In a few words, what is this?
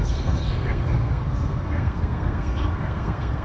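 bird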